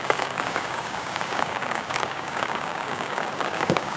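Rain pattering on a surface close to the microphone, a dense, even crackle of drops, with one sharper knock near the end.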